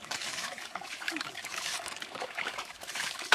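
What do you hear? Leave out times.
Splashing and sloshing in shallow muddy water, in repeated bursts, as hands work through the mud and the fish-filled basket.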